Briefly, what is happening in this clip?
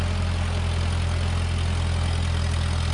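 Ford 8N tractor's four-cylinder flathead engine running steadily as the tractor backs up to a trailer.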